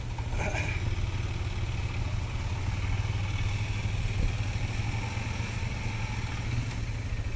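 ATV engines idling steadily.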